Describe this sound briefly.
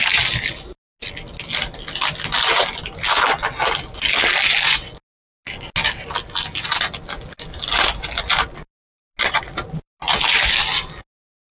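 Trading cards being handled: a foil Panini card pack crinkled and torn open and the cards slid off the stack one by one, a papery rustling and crinkling in irregular short bursts. The bursts are broken several times by moments of dead silence.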